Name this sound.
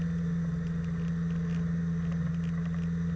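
boat engine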